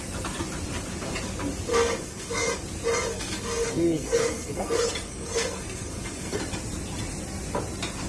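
Burger patties sizzling on a flat griddle with a steady hiss. From about one and a half seconds in, a seasoning shaker is shaken over them in a run of short taps, about two a second, for a few seconds.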